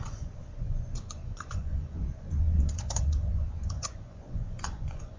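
Computer keyboard being typed on: a dozen or so light, irregular key clicks over a low hum.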